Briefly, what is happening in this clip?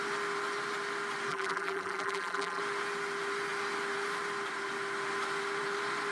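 Optimum G2.1 high-speed blender motor running on speed 6, grinding roasted almonds into almond butter.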